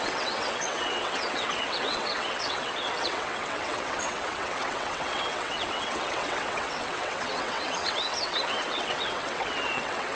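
Steady rush of a rocky stream, with small birds chirping over it in two short spells.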